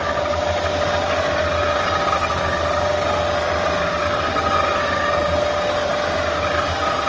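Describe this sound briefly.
Steady mechanical drone: a low hum with constant tones over an even hiss, running unbroken.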